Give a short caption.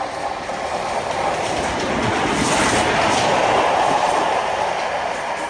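LMS Princess Royal class steam locomotive 6201 Princess Elizabeth, a four-cylinder Pacific, and its coaches passing close by on the main line.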